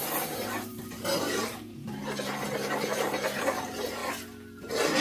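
Metal spoon stirring curry powder as it browns in hot oil, scraping and rubbing against a speckled nonstick skillet, with a light sizzle.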